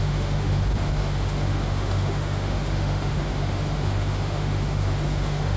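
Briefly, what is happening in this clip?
Steady rain falling, an even hiss, over a constant low rumble.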